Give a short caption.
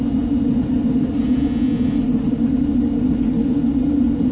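Inside an electric commuter train: steady low rumble of the car as it moves off after an emergency stop.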